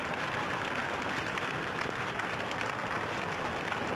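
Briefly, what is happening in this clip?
Heavy hail mixed with rain pelting the ground and concrete surfaces: a loud, steady, dense rattle of countless small impacts.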